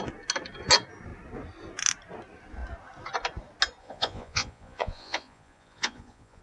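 Socket ratchet wrench clicking in short runs as a bolt at the car battery is loosened, with a few knocks of metal being handled between the runs.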